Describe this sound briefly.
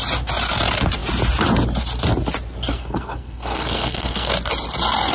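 Scissors cutting through a folded paper pattern.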